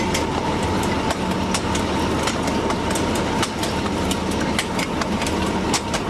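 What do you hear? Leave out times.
TU7A narrow-gauge diesel-hydraulic locomotive running along the line: a steady engine drone with a thin steady whine above it, and the wheels clicking irregularly over the rail joints.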